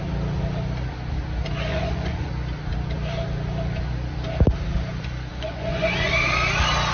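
Corded electric drill turning a long auger bit through a green cypress beam, the motor running steadily under load. A single sharp knock comes about four seconds in. Near the end the sound turns brighter and shifting as the spinning bit is drawn back out of the hole.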